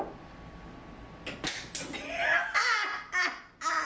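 A sharp knock near the start and a few quick clicks about one and a half seconds in, then a woman laughing from about two seconds on.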